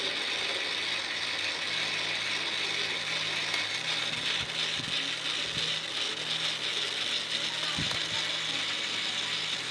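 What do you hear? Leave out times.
Small electric motor driving a homemade plastic model engine: a steady, fast ratcheting clatter from the turning crankshaft, gears and pistons, with a few louder clicks along the way.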